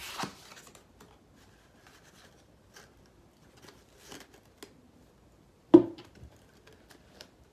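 Hands handling packaging and small items on a table: short bursts of paper and plastic rustling and light scrapes, with one sharp knock about five and a half seconds in as something is set down on the tabletop.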